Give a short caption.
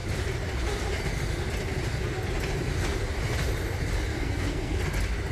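Container wagons of an intermodal freight train rolling steadily past: a continuous low rumble of steel wheels on rail, with wheels clicking over the rail joints.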